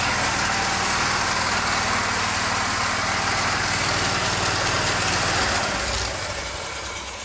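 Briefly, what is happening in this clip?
Wheel Horse 314H garden tractor's Kohler engine running steadily.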